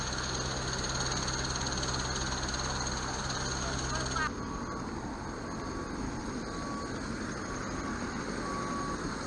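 A steady low engine drone. About halfway through there is a sudden change to open-air noise with a short high beep repeating roughly once a second.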